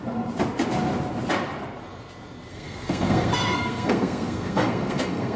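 Firewood packing machinery running with a continuous rattle and irregular knocks. It dips briefly, then grows louder again from about three seconds in, with a faint whine.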